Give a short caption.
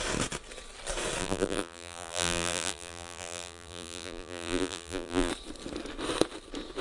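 Haoqi foam block ice coated in matcha powder being bitten and chewed: many crisp crackling crunches in quick succession, close to a clip-on microphone.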